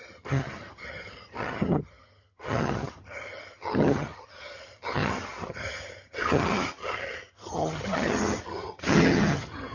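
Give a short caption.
A man gasping and breathing hard in irregular bursts.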